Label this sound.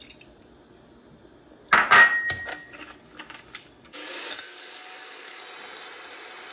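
hand mixer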